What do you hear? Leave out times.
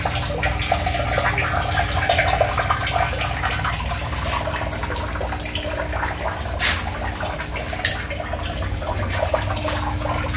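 Water running and splashing in a tiled fry tank, with many small crackles and drips over a steady low hum.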